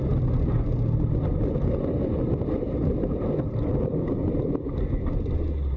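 Car engine and road noise heard from inside the cabin, a steady rushing drone, as the car slides off a snowy road and ploughs into deep snow.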